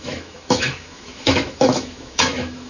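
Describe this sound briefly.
Metal spatula knocking and scraping against a metal kadai as prawns, egg and chopped vegetables are sautéed: a dozen or so sharp, irregular clacks.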